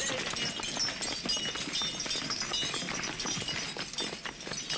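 A busy, irregular clatter of many short knocks and clinks, with brief high squeaky tones over it.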